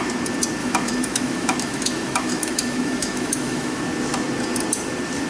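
Irregular sharp metallic clicks, about two or three a second, from a wrench working the mounting bolts of a turbocharger wastegate actuator as they are tightened. A steady low hum runs underneath.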